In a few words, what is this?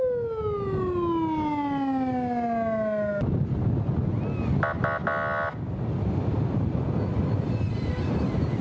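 siren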